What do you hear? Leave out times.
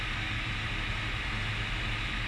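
Air Tractor AT-802's turboprop engine and propeller running steadily at high power, heard inside the cockpit with loud airflow noise.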